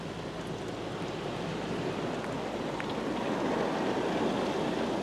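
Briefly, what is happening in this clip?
Pro Navigator touchless car wash spraying onto the car, heard from inside the cabin: a steady rushing hiss of spray on the body and glass.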